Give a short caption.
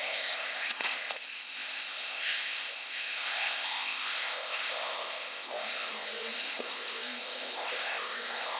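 Rally car engines revving hard, the pitch climbing and dropping again and again with gear changes as the cars brake for corners and accelerate away.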